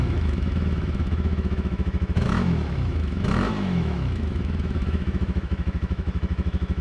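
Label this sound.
motorcycle exhaust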